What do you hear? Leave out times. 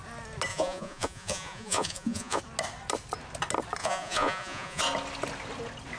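Large kitchen knife chopping and cutting through a fish head and bones on a wooden chopping block.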